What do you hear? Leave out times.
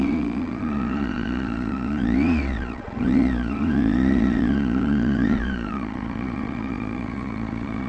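Triumph Tiger 800 XCx motorcycle's three-cylinder engine under way. Its pitch rises and falls in repeated waves as the throttle is opened and closed.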